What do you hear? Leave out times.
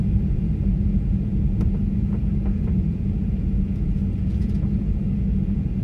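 Steady cabin rumble of a Boeing 737-900 taxiing, its CFM56 engines at low thrust, with a steady low hum, a faint high whine and a few light ticks.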